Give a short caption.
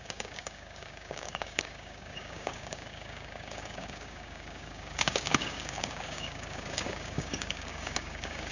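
Mitsubishi Pajero 4x4 crawling slowly through a forest gully, its engine running low and growing louder as it comes closer. Dead branches snap and crackle under its tyres.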